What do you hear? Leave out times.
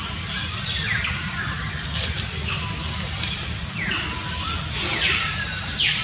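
Outdoor ambience: a steady high-pitched insect drone.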